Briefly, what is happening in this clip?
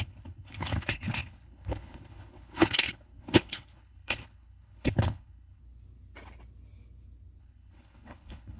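Plastic glove box of a 2014 GMC Sierra being worked out of the dashboard: an irregular run of clicks, knocks and rattles.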